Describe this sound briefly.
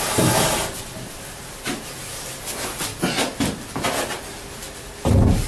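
Wooden knocks and bumps as heavy 4x6 pine beams are handled on a workbench.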